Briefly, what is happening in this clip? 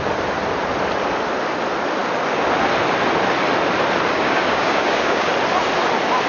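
River rapids rushing steadily, a dense continuous sound of white water.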